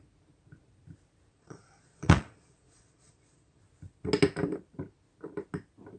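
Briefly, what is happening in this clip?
Metal pump parts and hand tools clinking and knocking on a workbench while a hydraulic pump section is fitted back together by hand: irregular small clicks.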